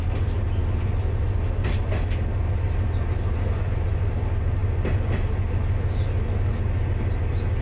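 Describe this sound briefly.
Cabin noise of a moving diesel railcar: a steady low running hum from the engine and wheels on the rails, with a few faint clicks and rattles.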